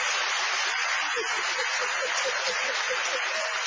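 Live audience laughing and applauding, loud and steady, with one voice laughing in short, evenly spaced bursts about one and a half to three seconds in.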